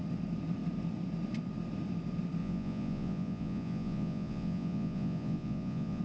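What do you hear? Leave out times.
Propeller aircraft engines running with a steady, unchanging drone and a low hum.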